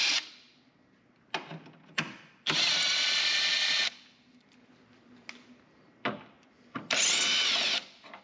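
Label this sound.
cordless driver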